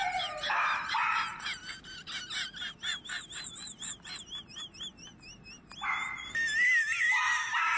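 Small Yorkshire terrier barking in quick, sharp, repeated barks. In the middle the barks give way to rapid high yips and wavering whines, and the barking picks up again near the end.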